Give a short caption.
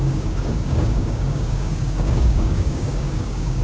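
Outboard engine running at steady high speed, heard from inside the cabin of an aluminium catamaran.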